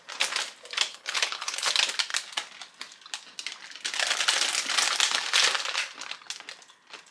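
Shiny gold snack wrapper crinkling and rustling as it is handled, a dense crackle that is loudest about four to six seconds in.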